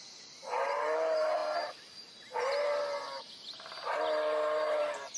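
A deer calling three times, each call pitched and drawn out for about a second, over a steady background hiss.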